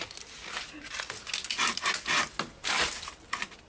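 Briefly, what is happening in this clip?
Parkside (Lidl) Japanese-tooth pruning saw cutting through a thin trunk, an uneven run of short rasping strokes of the blade through wood.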